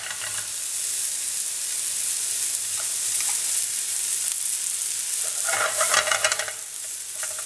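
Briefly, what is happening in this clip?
Diced calabresa sausage sizzling in a non-stick frying pan, rendering in its own fat with no oil added: a steady frying hiss.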